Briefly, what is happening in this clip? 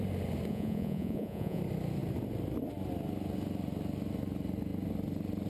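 Motocross dirt bike engines running at idle close to the microphone, steady.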